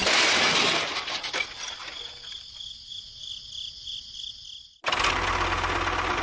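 A crash and clatter of miniature clay bricks spilling as a loaded toy trolley tips over, dying away over about two seconds. About five seconds in, a steady mechanical running noise starts abruptly.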